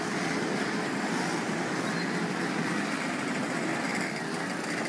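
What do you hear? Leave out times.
A pack of Puch mopeds' small two-stroke engines buzzing together as the group rides off and passes by, many overlapping engine notes rising and falling.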